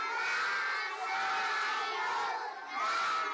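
A class of schoolchildren chanting aloud in unison, reciting a health lesson in Indonesian line by line, 'eat a lot of vegetables and fruit'. The loud chorus breaks off briefly about three and a half seconds in, then starts again.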